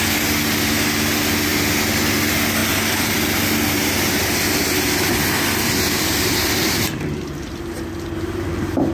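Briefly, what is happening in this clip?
Jet-wash lance spraying water at the back of a van.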